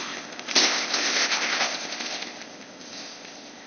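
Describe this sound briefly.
Thin plastic bag crinkling as a hand reaches in for rose petals, in two main spells of rustling with soft handling clicks between them.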